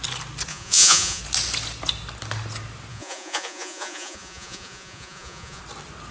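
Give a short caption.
Slime being stretched, squeezed and poured from a plastic bottle into a plastic tub.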